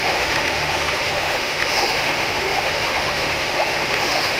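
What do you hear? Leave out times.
Shallow stream rippling over rocks and stones, a steady, even rush of water.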